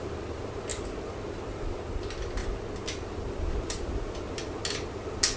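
Small plastic cosmetics, lipstick tubes among them, clicking and knocking lightly as they are handled in a cosmetics pouch: about ten scattered clicks, the sharpest near the end, over a steady low hum.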